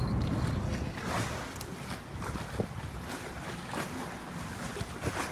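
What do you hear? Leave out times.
Wind buffeting the microphone over a steady outdoor wash of wind and water.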